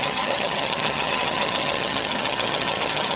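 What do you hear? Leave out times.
MGB's 1.8-litre four-cylinder B-series engine idling steadily on twin SU carburettors, with the air cleaners off.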